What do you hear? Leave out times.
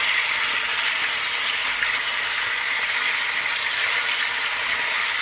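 Pieces of pork tenderloin sizzling steadily in hot oil in a stainless steel pot as they are browned, stirred with a spatula that now and then clicks against the pot.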